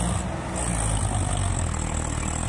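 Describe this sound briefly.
Swaraj 855 FE tractor's three-cylinder diesel engine labouring under load.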